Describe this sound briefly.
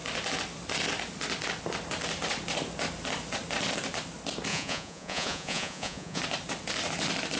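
Ground firework fountain spraying sparks, a steady hiss with a dense run of rapid crackling pops.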